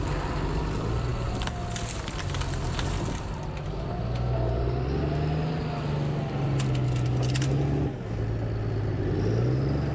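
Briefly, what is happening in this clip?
John Deere grapple skidder's diesel engine running and revving, its pitch rising and falling.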